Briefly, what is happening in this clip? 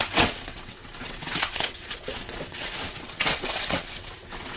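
Gift wrapping paper and a clear plastic bag rustling and crinkling as a present is unwrapped by hand, in irregular bursts of crackle.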